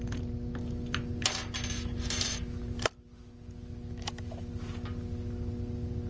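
Metallic clicks and clinks from a break-action single-shot H&R/NEF gun with a .357 barrel as it is handled and loaded, with a sharper snap about two and a half seconds in.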